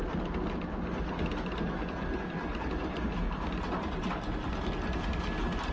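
Electric anchor windlass running steadily, hauling the anchor chain in over its gypsy and down into the chain locker as the anchor is raised.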